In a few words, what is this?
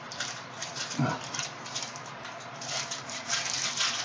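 card pack wrapper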